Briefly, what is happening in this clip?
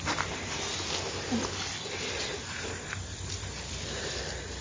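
Steady, unbroken high-pitched chirring of an insect chorus, crickets, with a few faint rustles and clicks of plants being handled.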